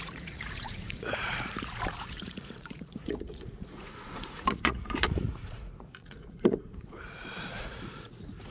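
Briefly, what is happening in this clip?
Low rumbling wind and water noise on a kayak, with scattered sharp knocks and clicks and a couple of brief rustling swishes.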